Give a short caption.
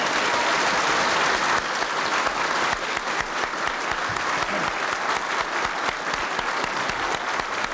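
Crowd applauding steadily, with voices talking underneath.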